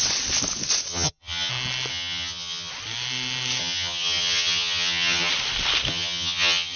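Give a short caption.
Leaves and branches brushing and rustling as someone pushes through dense undergrowth holding a phone, with crackling handling noise against clothing.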